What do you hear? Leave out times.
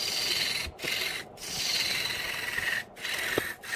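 A lathe gouge cuts into a spinning wooden blank, peeling off shavings with a steady rasping hiss. The cutting stops and starts briefly a few times early on.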